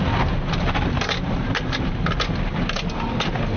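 Nissan VG30 V6 truck heard from inside the cab on a rough off-road trail: the engine runs low under a continuous clatter of sharp knocks and rattles as the truck jolts over uneven ground.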